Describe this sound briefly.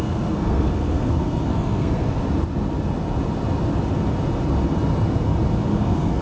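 Steady road and engine noise of a car driving on a paved highway, heard from inside the cabin: mostly a low, even rumble.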